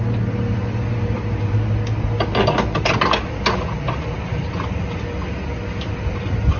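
Steady low mechanical hum, with a short run of metallic clicks and clinks about two and a half to three and a half seconds in from hand tools working on the engine mount bolts.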